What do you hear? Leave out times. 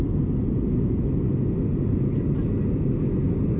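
Steady low rumble of a jet airliner's cabin in flight: engine and airflow noise heard through the fuselage, unchanging throughout.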